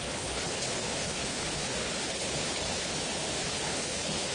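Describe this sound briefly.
Heavy rain pouring down in a dense, steady hiss of a torrential downpour.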